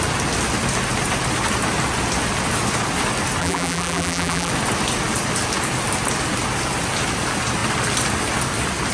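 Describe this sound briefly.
Steady rain from a thunderstorm falling onto the surroundings, easing slightly over the half minute.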